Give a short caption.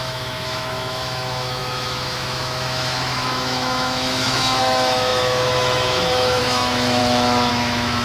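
Electric motor and propeller of a small home-made RC plane whining in flight.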